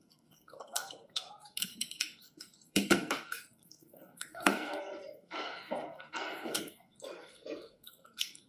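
Close-up mukbang eating of instant noodles: wet slurping and chewing in irregular bursts, with a few sharp clicks of forks against the plate.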